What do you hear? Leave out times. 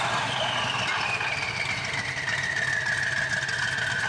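Lifted mud truck's engine revving hard as it plows through a mud hole. It falls off and grows faint as the truck drives away, with distant revs rising and falling.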